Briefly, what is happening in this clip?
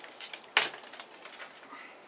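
Hands handling a stack of plastic mason bee nesting trays.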